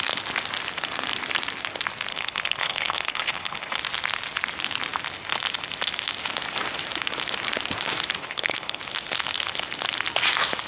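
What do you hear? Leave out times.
An egg frying in a pan over a wood campfire: a steady sizzle with frequent sharp pops and spits, mixed with the crackle of the burning wood.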